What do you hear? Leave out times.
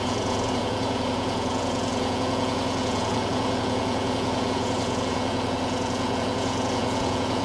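Angle grinder cutting the bolts off corrugated asbestos cement roof sheets, heard from a distance in two stretches of harsh hissing.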